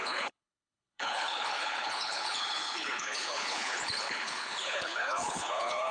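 Basketball bouncing on a hardwood gym floor during a pickup game, amid players' voices. The sound cuts out completely for under a second shortly after the start, then resumes.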